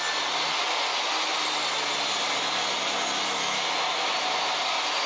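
Benchtop table saw running and crosscutting a glued-up pallet-wood panel, a steady loud machine noise with a low motor hum that cuts off suddenly near the end.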